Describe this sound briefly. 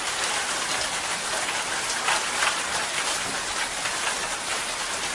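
Steady heavy rain falling on leaves and ground: a dense hiss full of fine drop taps.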